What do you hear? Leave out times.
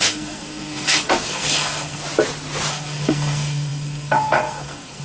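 Steel parts being handled and set in a bench vise.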